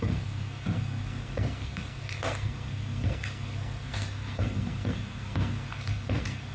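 Computer keyboard keystrokes as code is typed slowly: single sharp clicks at uneven spacing, about one every half second.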